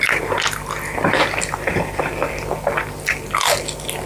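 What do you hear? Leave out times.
A person chewing and eating forkfuls of tuna carbonara pasta, with frequent short sharp clicks and crackles of mouth noise.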